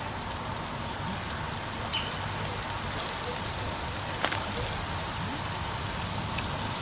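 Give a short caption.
Eggplant halves sizzling on a hot grill grate over charcoal, the sizzle slowly growing louder as more pieces go on, with a few sharp pops.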